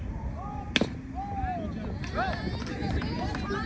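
One sharp crack about a second in, a softball bat striking the ball, with people's voices calling around it.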